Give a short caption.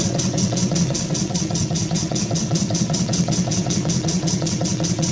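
Burnac Vulcan model steam engine running under steam.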